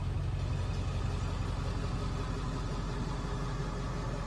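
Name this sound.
diesel engine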